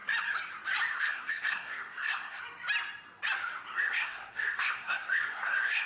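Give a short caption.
A golden retriever puppy whimpering in short, rising-and-falling cries.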